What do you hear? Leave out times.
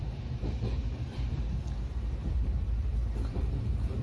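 Steady low rumble inside an Indian Railways berth coach on the move, with faint scattered clicks and rattles.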